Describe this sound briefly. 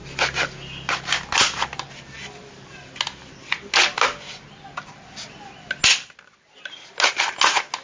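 Wooden parts of a homemade slingshot pistol knocking and clicking as they are handled and slid together.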